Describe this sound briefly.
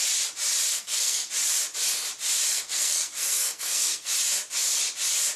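Hand sanding block with sandpaper rubbed back and forth along the edge of a wooden board.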